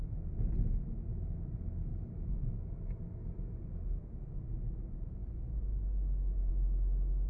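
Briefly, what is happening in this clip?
Cabin sound of a 2016 VW Golf VII GTI Performance's 2.0-litre turbocharged four-cylinder engine pulling steadily at country-road speed, under a deep rumble of tyres and road.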